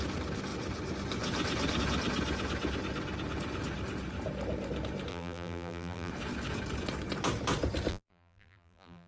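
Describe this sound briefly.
Kitten purring loudly in a fast, steady rattle.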